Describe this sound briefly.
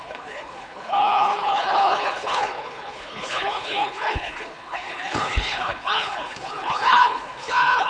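Shouts and calls from players and a small football crowd during open play, with a few dull thumps of the ball being struck.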